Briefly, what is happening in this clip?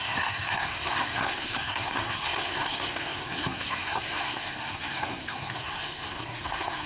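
A bullock team's hooves and a wooden plough squelching and splashing through a flooded, muddy paddy field, with many small irregular splashes. The sound fades as the team moves away.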